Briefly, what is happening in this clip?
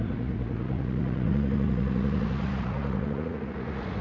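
Supercar engines, including Ferrari V12s, running at low speed as the cars crawl past in a convoy.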